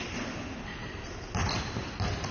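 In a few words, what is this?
basketball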